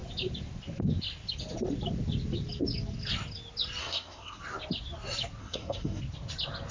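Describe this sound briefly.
Scattered plastic clicks and knocks from handling an LED headlight bulb and its wiring connector in a car's engine bay.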